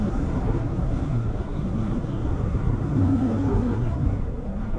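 Royal Enfield Super Meteor 650's 648 cc parallel-twin engine running while the motorcycle is ridden slowly through traffic, its pitch rising and falling a little with the throttle.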